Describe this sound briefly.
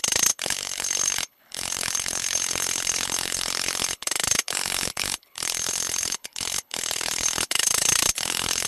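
Rapid, continuous tapping of a ball-peen hammer peening nail rivets on a sheet-steel helmet over an anvil, the steel ringing high with each blow.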